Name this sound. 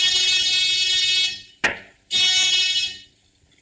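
buzzer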